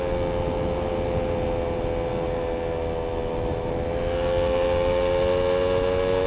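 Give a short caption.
Jawa 555 moped's small two-stroke single-cylinder engine running under throttle at road speed. It eases off slightly, pulls back up and holds a steady high note.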